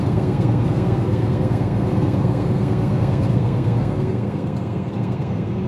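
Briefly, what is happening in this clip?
Steady engine and road noise heard inside the cab of a high-riding vehicle travelling at highway speed.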